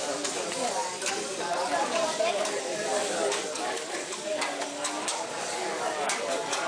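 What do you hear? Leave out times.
Fried rice sizzling on a hot flat steel griddle as the chef stirs and chops it with metal spatulas, with frequent clicks and taps of the spatulas on the steel.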